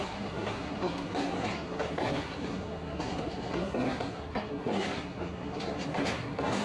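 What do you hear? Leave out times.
Passenger coaches of the Pakistan Railways Karachi Express rolling past at a platform, their wheels clattering over the rail joints in a steady run of rapid clicks and knocks over a continuous rumble.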